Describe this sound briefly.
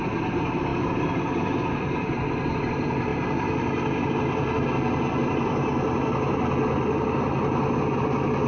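Recorded Sulzer 12LDA28 diesel engine sound of a Class 47, played by a DCC sound decoder through an O gauge model's speaker.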